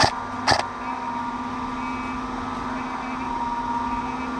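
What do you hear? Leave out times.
Airsoft M4 electric gun (AEG) firing.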